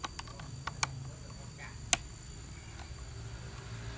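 Screwdriver clicking against the metal terminal screw of a motorcycle battery as a power wire is unfastened: several sharp clicks in the first second, with the loudest single click about two seconds in, over a low steady rumble.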